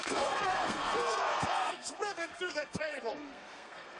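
A wrestler diving from the top rope crashes down onto an opponent lying on a table, one loud crack about a third of a second in. An arena crowd roars right after, and excited voices shout over it until the roar drops off about two seconds in.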